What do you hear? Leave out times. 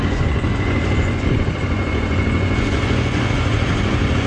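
Semi truck engine pulling away and accelerating with a loaded trailer, a steady drone with a high whine that rises with engine speed.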